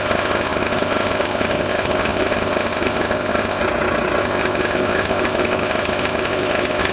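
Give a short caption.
Volvo B11RT coach's six-cylinder diesel running steadily, heard from inside the passenger cabin.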